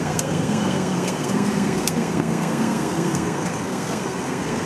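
Steady street traffic noise with faint distant voices and a few light sharp clicks.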